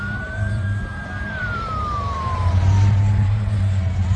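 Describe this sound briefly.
Emergency-vehicle sirens wailing.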